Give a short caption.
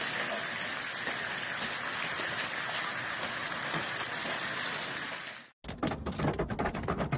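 Hail and rain falling in a steady hiss.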